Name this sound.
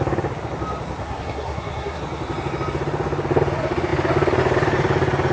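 motorcycle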